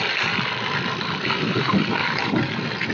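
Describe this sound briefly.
Gravel bike tyres rolling over a loose gravel road: a steady crunching hiss with frequent small clicks of stones.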